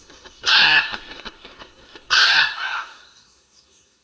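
A crow cawing twice, the calls about a second and a half apart.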